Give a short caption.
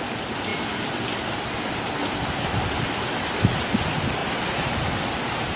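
Steady heavy rain falling, an even hiss without a break.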